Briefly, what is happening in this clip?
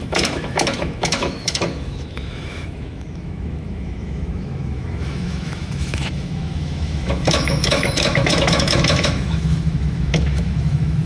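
New Holland tractor's diesel engine idling with a steady low drone.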